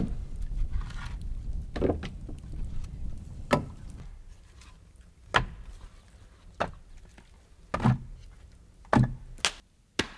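Pieces of split firewood knocking together as they are gathered and stacked: about ten sharp wooden clunks, spaced a second or two apart.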